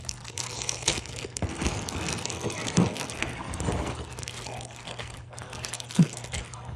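Packaging crinkling and rustling with small clicks and crunches as a cardboard shipping box of mail is rummaged through.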